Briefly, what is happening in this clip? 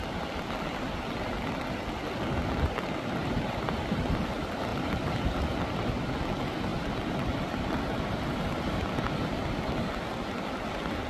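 Muddy floodwater rushing down a rocky gully.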